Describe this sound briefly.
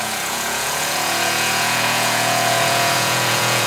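Wilesco D20 model steam engine running steadily under live steam.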